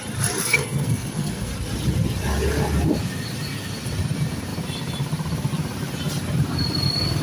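Steady low rumble of a small motor vehicle riding along a street, with wind buffeting the microphone. A brief thin high tone sounds about six and a half seconds in.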